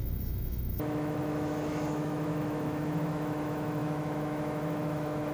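A low steady hum that changes abruptly about half a second in to a drone of several held tones.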